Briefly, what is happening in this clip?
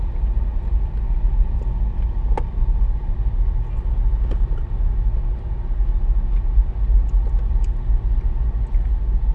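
Steady low rumble of a big truck's engine idling.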